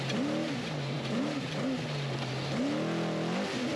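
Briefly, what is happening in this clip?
Trophy Truck's race engine heard from inside the cab at speed.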